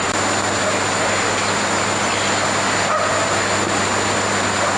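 Steady outdoor background noise with a low hum, and a faint short call about three seconds in.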